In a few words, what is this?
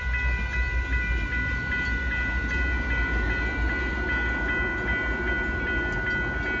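crossing bell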